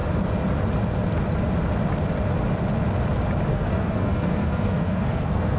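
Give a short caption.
Powered parachute's engine and propeller running steadily in low flight.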